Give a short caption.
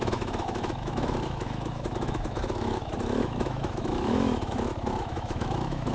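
KTM enduro dirt bike engine running as the bike is ridden along a rocky forest trail, the throttle rising and falling.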